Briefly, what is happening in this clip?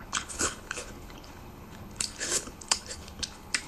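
A person chewing, biting and sucking on braised chili chicken feet: irregular mouth smacks and clicks, with a few louder clusters.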